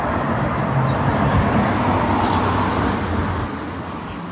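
A car passing on a wet street: a hiss of tyres on wet pavement that swells over the first few seconds and fades away near the end.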